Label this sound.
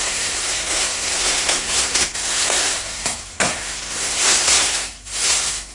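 plastic bag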